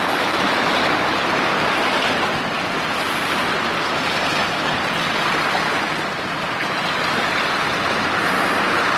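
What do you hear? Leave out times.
Rushing water and sea wind: the bow wave and wash of an Aso-class coast guard patrol vessel cutting through choppy water.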